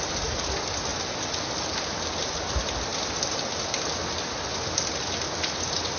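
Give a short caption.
Steady rain, an even hiss dotted with countless small drop ticks.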